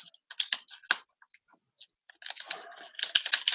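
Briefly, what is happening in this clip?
Hands rummaging among small hard items on a table: a run of sharp clicks.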